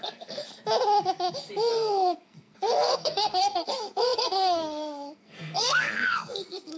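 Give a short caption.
A young child laughing hard in repeated fits of high-pitched giggles, with short pauses between them.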